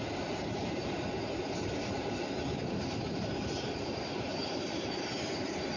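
Airbus A350 jet engines (Rolls-Royce Trent XWB) running at taxi power as the airliner taxis: a steady rumble with a faint high whine above it.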